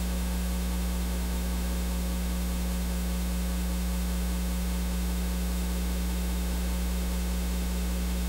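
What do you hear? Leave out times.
Steady electrical mains hum with a buzzy stack of higher overtones over an even hiss: the noise floor of the recording or sound system, with no other sound.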